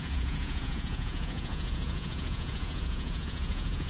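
Light helicopter running steadily: a low engine-and-rotor drone with a high hiss over it that pulses quickly and evenly.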